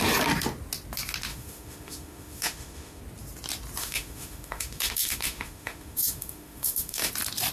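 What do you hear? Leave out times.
A foil trading-card booster pack handled and torn open.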